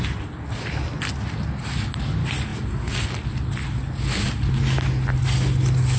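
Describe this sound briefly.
Footsteps on a grass lawn and the rustle of a handheld camera being carried while walking, a string of soft irregular steps over a low steady rumble.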